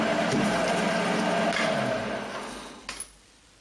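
Optimum D180x300 Vario mini lathe running with its chuck spinning, then switched off and winding down over about a second, starting about two seconds in. Two light clicks follow just after it stops.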